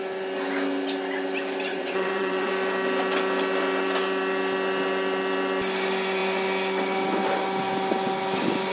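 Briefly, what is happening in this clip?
Gravity-feed compressed-air spray gun hissing as finish is sprayed.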